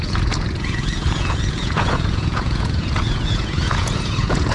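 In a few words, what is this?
fish splashing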